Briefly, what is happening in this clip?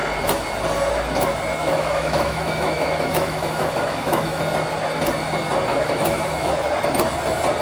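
Automatic roll wire mesh welding machine running.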